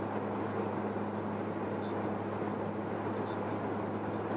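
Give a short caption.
Steady cabin noise of a jet airliner in flight, with rear-mounted engines: the even rush of engines and airflow over a constant low hum.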